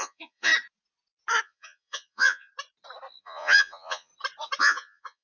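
Black-crowned night heron calling: a quick series of short, harsh quok calls, several a second at times, with the loudest call about three and a half seconds in.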